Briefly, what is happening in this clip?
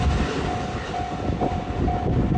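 A 521 series electric train passes close by at a level crossing.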